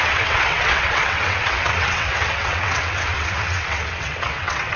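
Spectators applauding at the end of a figure skating program, steady clapping that eases off slightly near the end.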